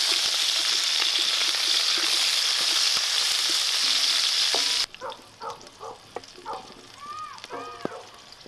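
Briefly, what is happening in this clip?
Small whole potatoes tipped into hot fat in a large black pan over a wood fire, sizzling loudly.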